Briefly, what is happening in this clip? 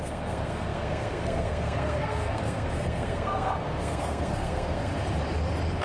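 Loud, steady rumble of street traffic.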